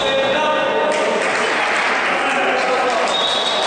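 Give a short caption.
Basketball game sounds in a gym: sneakers squeaking in short high chirps on the hardwood floor and the ball bouncing, with players calling out over the hall's echo.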